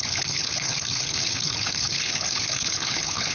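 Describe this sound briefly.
Water gushing steadily from an open ball-valve tap, splashing onto concrete and into a clay bowl as it fills.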